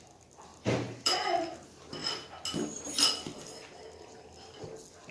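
Metal utensil scooping food from a ceramic bowl, clinking and scraping against it several times, each clink ringing briefly. A short voice sound comes a second or so in.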